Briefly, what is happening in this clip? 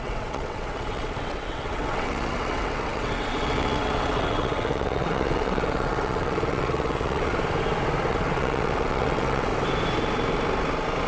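TVS Apache RR 310's single-cylinder engine running while the motorcycle is ridden, heard with road and wind noise.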